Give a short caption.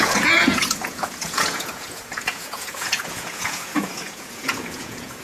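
Pigs grunting and squealing as they crowd a trough.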